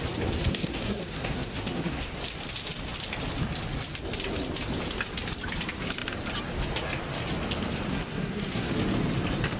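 Heavy rain pouring down, with many close drops and drips pattering, over a low rumble of thunder that swells and fades, loudest near the end.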